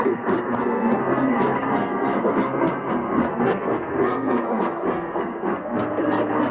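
Distant radio reception: dense static and noise with faint garbled tones underneath, cut off above about 3 kHz, with regular crackles a few times a second.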